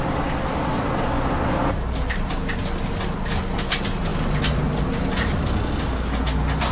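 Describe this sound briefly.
Inside a moving route bus: the engine's steady low rumble and road noise.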